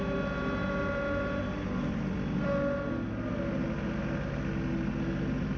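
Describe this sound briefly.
John Deere compact tractor's diesel engine running steadily under work, with a whine that comes and goes as the front loader's hydraulics are worked.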